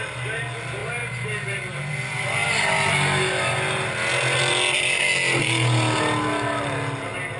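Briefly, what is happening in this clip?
Stock cars racing around a short oval, engines droning continuously.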